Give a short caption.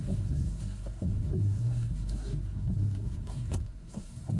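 Car running on the road, heard from inside the cabin, with repeated short knocks as the steering wheel is turned left and right: a suspension or steering noise whose cause is not given.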